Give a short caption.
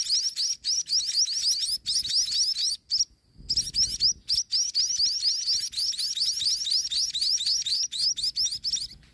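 A brood of munia nestlings begging at the nest while the parent feeds them: a continuous chorus of rapid, high, thin chirps, broken by a few brief pauses.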